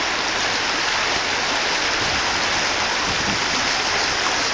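Steady rush of stream water flowing over a rocky bed, an even noise that holds without break.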